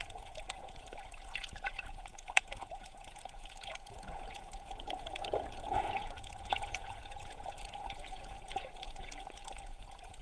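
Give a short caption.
Underwater sound picked up by a camera held just below the surface over a coral reef: muffled water noise with many scattered sharp clicks and a steady mid-pitched tone.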